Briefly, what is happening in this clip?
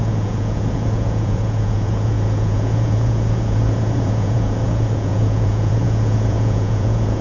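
Cessna 150's Continental O-200 four-cylinder engine and propeller heard from inside the cabin. The engine runs steadily, its note sinking a little.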